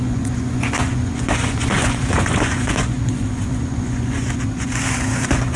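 Soft scuffs and scratches of a cat's paws and claws on a duvet, several short ones in the first half and one more near the end, over a steady low hum.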